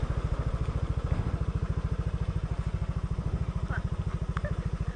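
Motorcycle engine running at low, steady revs, its exhaust beat an even, rapid pulsing.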